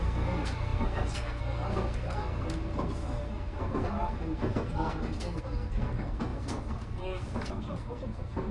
Malbork, Poland, tourists train
short tour on tourist train
13 August 2014